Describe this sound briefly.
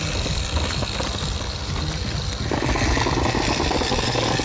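A child's plastic bubble scooter rolling, its small wheels rattling over the ground over the low hum of its bubble-blower motor.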